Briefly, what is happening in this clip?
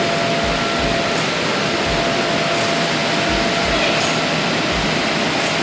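Steady whooshing drone of the electric air blowers that keep an inflatable obstacle course inflated.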